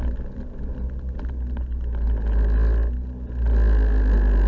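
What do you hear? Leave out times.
Snowmobile running steadily along a trail, its engine note drifting gently up and down under a heavy low wind rumble on the microphone.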